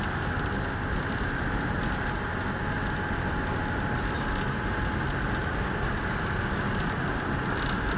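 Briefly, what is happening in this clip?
Steady road and engine noise inside a moving car at highway speed.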